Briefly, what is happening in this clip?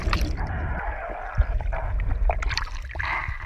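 Water sloshing and gurgling around an action camera as it moves underwater and through the surface.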